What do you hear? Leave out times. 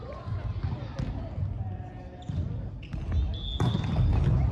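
A volleyball being struck during a rally on an indoor court: several sharp slaps of hands or arms on the ball.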